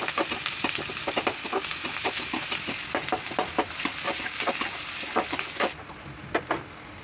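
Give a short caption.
Sliced onions sizzling in oil in a steel kadai while a metal spatula stirs them, scraping and knocking against the pan in quick irregular clicks.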